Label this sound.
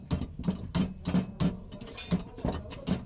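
hammer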